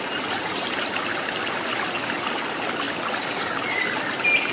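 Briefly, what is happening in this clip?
Steady running-stream water ambience with scattered short, high chirps through it.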